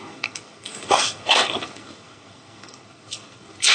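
Crimson acrylic paint squeezed from a tube into a measuring spoon: two short, soft spurts about a second in, a louder sharp one near the end, and a few faint clicks of the tube and spoon being handled.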